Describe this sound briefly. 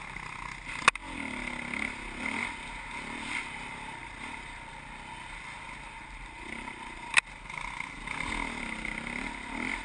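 Dirt bike engine running under the rider on a rough trail, its revs rising and falling over and over as the throttle is opened and closed. Four sharp single knocks stand out over it.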